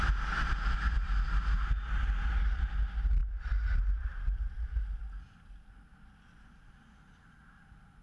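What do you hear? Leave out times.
Heavy wind rumble on the microphone over a steady rushing hiss, the sound of moving fast over snow.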